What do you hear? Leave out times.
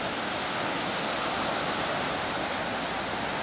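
Ocean surf.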